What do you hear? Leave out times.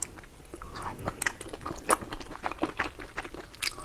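Close-miked eating sounds: a person biting and chewing food, with frequent irregular wet clicks and crunches.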